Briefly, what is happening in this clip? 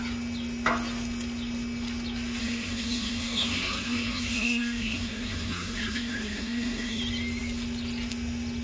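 Sausage patties sizzling on a hot flat-top griddle, with high wavering squeals a few times as they are pressed under a steel smasher and parchment paper.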